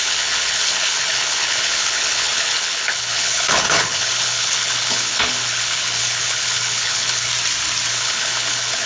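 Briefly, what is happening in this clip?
Chicken pieces and chopped garlic sizzling steadily in oil in a nonstick wok.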